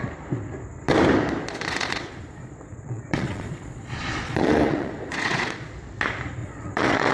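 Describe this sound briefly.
Fireworks going off.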